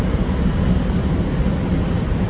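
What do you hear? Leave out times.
Diesel engine of an SRT THN-class railcar running steadily as the train creeps in at walking pace: a constant low drone with no change in pitch.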